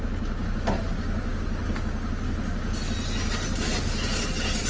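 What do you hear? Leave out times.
Excavator's diesel engine running steadily, with scattered clanks and knocks of scrap metal being grabbed and shifted in a steel dump truck bed.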